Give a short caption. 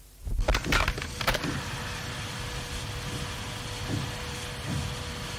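Background noise of an old voice recording in a pause between words: a steady hiss with a thin hum tone.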